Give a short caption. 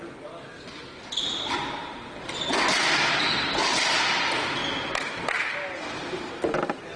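Sharp cracks of a racquetball struck by racquets and hitting the court walls during a rally, over the chatter of voices in a large hall.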